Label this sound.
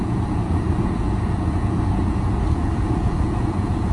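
commuter train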